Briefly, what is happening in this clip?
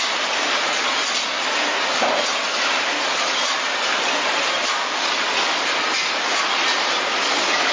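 Vertical powder packaging machines for baking powder running together, making a steady mechanical clatter of rapid clicks over a constant hiss and a faint low hum.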